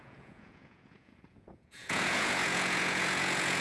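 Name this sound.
rotary cannon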